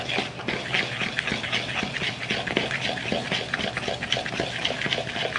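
A metal utensil rapidly stirring a thick confectioners' sugar and cream glaze in a bowl: a steady run of quick scraping strokes, several a second.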